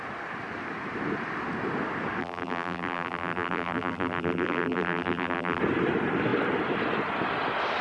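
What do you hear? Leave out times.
Jet airliners' engines heard outdoors near the runways: a continuous rushing, rumbling jet noise that changes abruptly several times as one plane gives way to the next.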